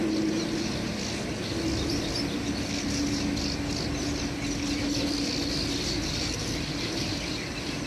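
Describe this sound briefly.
A large colony of streak-throated swallows twittering, a dense continuous chatter of many birds at once.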